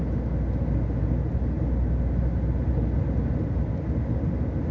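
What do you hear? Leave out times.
Steady road and engine noise inside a vehicle cruising on a wet highway, with low rumble and tyre hiss at an even level.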